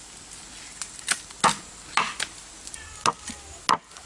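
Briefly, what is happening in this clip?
Cleaver chopping on a round wooden chopping board, cutting garlic and lemongrass.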